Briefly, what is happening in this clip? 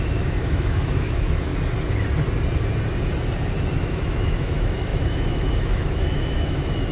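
Off-road vehicle's engine running steadily under load as it climbs a steep, rocky dirt track, with a dense low rumble of engine and tyres, heard from inside the cab.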